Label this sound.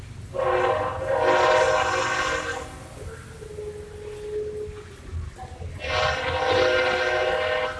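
train horn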